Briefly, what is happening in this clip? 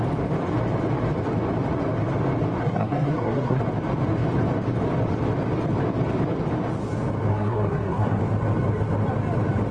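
Climax geared steam locomotive running under way, heard from inside its cab: a loud, steady din of engine and running noise that holds unbroken.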